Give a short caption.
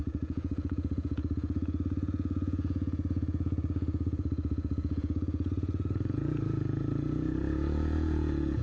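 Honda XR 250 Tornado's single-cylinder four-stroke engine running under load on a trail climb.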